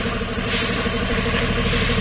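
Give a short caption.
Heavy multi-axle lorry's diesel engine running as the truck crawls round a hairpin bend.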